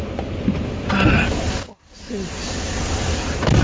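Car cabin noise with short hisses of escaping air, the loudest a sharp burst near the end. The driver takes it for air leaking out of a flat tyre, but it comes from the car alongside, not his own tyre. The sound drops out briefly at about the halfway point.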